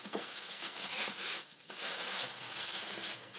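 Packing paper rustling and crinkling, with cardboard scraping, as a paper-wrapped model box is pulled out of a cardboard shipping carton. The rustling comes in uneven bursts with a couple of brief pauses.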